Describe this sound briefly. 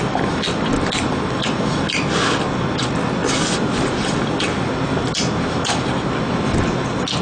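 A person chewing and biting pan-fried battered food close to the microphone: short wet mouth clicks and smacks at irregular intervals over a quiet room background.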